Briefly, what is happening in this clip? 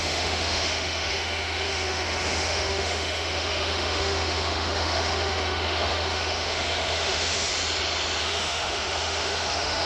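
Embraer ERJ regional jet's twin turbofan engines during landing and roll-out on the runway: a steady jet engine whine and rush.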